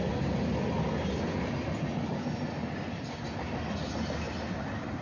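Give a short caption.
Freight train of tank cars and covered hoppers rolling past, with a steady rumble of wheels on rail.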